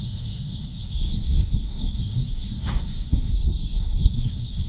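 Steady high-pitched insect chorus, with low rumbling and thumps from about a second in and a sharp click about three seconds in.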